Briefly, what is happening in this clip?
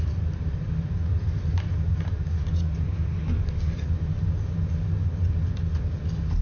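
Plastic LEGO bricks clicking as they are pressed together: a few scattered sharp clicks.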